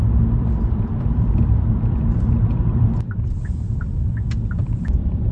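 Low, steady rumble of road and engine noise inside a moving Kia K3's cabin. About two and a half seconds in, the sound changes abruptly and a few faint short chirps come through for about two seconds.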